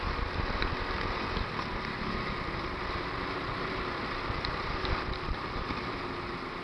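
Motor scooter being ridden, heard through a waterproof action-camera case: a muffled, steady engine drone under low wind rumble and tyre noise on a wet road.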